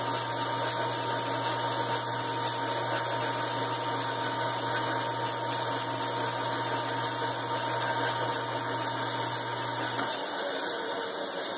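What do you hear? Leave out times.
Forest 230 band saw with a 1.5 horsepower electric motor starting from its push button and running free with no cut: a steady whirr of wheels and blade over a low electric motor hum.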